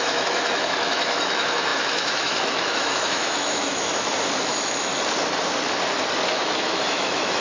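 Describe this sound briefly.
Steady, even rushing noise of construction-site machinery, with no clear engine beat.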